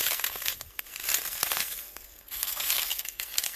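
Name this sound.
footsteps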